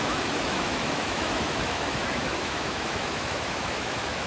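Steady wash of breaking surf with wind on the beach, an even hiss that does not change.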